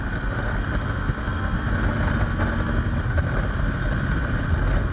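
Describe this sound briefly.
Suzuki V-Strom 650 XT's V-twin engine accelerating hard through the gears.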